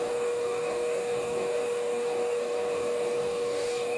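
Scimech flat hone shear-sharpening machine running, its motor and spinning disc making a steady hum.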